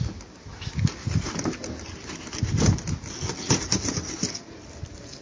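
Knife cutting a king mackerel fillet off the backbone: a busy run of scraping and clicking as the blade works along the bones, busiest in the middle and easing off near the end.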